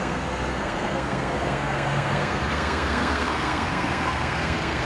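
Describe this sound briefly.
Steady street traffic noise: the rush of passing road vehicles with a low engine hum that rises and falls.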